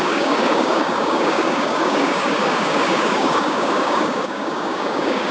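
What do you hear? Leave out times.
Steady rushing noise of wind and surf, swelling and easing.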